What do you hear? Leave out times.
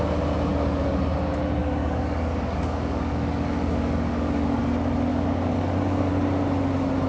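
Fendt 724 Vario tractor's six-cylinder diesel engine running under ploughing load, a steady engine note whose pitch drifts slightly up and down as it pulls a reversible plough.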